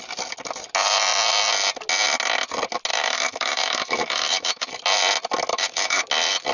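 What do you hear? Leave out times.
A scraper chipping and scraping old underbody seal off the underside of a classic Mini's steel boot floor: harsh scraping, stop-start with many short breaks.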